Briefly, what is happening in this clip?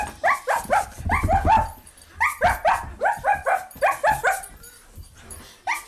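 Three-month-old Siberian husky puppy play-barking in quick runs of short, high barks, each dropping in pitch, with brief pauses between the runs.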